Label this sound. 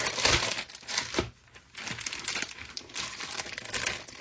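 plastic packaging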